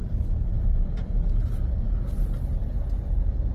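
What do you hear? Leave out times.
Toyota pickup truck's cabin noise while driving: a steady low rumble of engine and road.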